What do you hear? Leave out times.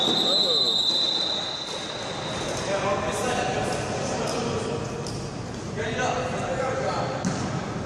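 A basketball bouncing on the wooden floor of a sports hall, with players calling and shouting across the court, the hall echoing.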